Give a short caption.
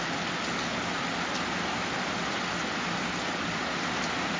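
Heavy rain falling steadily and evenly.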